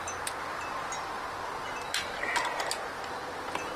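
A few light metallic clicks and taps from hands handling the folding-frame hinge of a Lectric XP e-bike. The sharpest click comes about two seconds in, followed by a quick cluster of smaller ones, over a steady low hiss.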